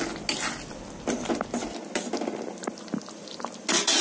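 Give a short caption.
A spoon stirring thick gravy in a stainless steel pan, in several short scraping strokes with small clinks of metal on the pan between them.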